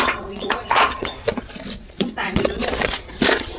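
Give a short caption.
A few sharp clicks and knocks over rumbling handling noise, with faint voices.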